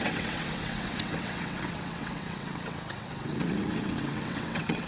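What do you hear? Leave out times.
Kazuma 50cc four-stroke quad bike engine running as the quad rides along, slowly growing fainter.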